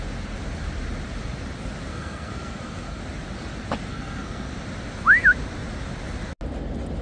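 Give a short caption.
Steady outdoor rushing noise with a low rumble.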